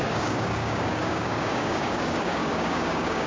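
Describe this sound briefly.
Steady drone of the car ferry Lavender's engines and ventilation heard inside the ship, with a low hum under it, while the ferry is still under way coming in to berth.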